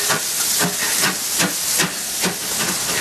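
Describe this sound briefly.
Steam locomotive hissing steam continuously.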